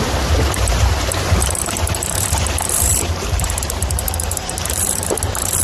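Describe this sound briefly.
Fishing reel being cranked in spurts, a rapid high clicking whir, over a low wind rumble on the microphone.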